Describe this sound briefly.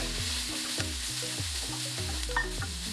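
Onions, dried chillies and spices sizzling in hot coconut oil in a nonstick wok, stirred with a wooden spatula. The spatula gives a few short taps and scrapes against the pan.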